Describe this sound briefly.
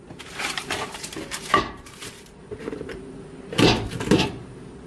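Knocks and clatter of a microwave oven being loaded: a frozen dinner tray set onto the glass turntable, a plastic cover placed over it and the door shut with a thud.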